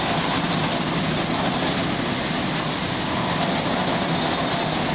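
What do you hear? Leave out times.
Concrete batching plant machinery running.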